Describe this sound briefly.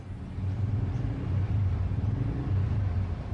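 Pacific National diesel locomotive PN001 working hard to haul a container freight train out of a loop.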